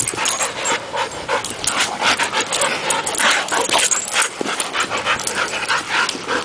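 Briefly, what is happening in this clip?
Two dogs, a Rottweiler mix and a grey dog, play-fighting: a busy run of quick scuffling and mouthing sounds.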